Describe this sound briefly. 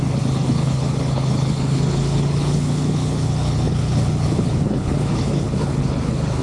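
Honda CB500X parallel-twin motorcycle engine running steadily at cruising revs.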